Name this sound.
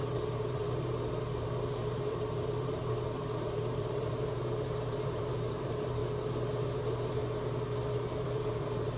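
motor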